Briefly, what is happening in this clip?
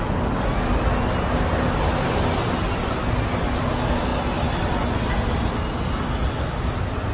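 Street ambience.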